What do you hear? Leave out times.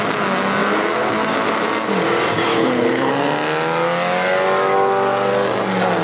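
An air-cooled VW Beetle and a V8 Ford Mustang launching off the drag-strip line, engines revving hard as they accelerate.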